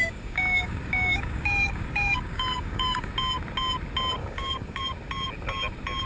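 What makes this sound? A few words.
variometer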